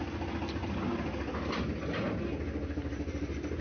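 Powertrac Euro 50 tractor's diesel engine running steadily at low revs as it pulls a loaded trailer slowly through a tight gap, with two short knocks a moment apart near the middle.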